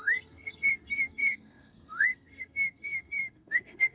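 A person whistling a bird-like wake-up call: a rising swoop into a quick run of four or five short chirpy notes on one high pitch. The phrase comes twice, and a third swoop starts near the end.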